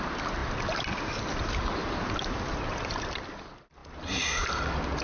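Flowing river water, a steady rushing hiss, with a single sharp click about a second in. The sound drops away almost to nothing for a moment just before four seconds in, then the water noise comes back.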